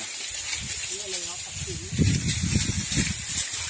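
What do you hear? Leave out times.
Dry sugarcane leaves and stalks rustling and crackling as cane clumps are pulled together and bundled.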